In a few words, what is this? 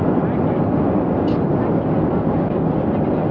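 airliner cabin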